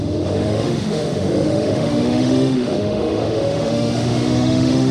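Motorcycle engine under hard, full-throttle acceleration, its pitch climbing through the revs and dropping back at upshifts about a second in and again near three seconds, then climbing again.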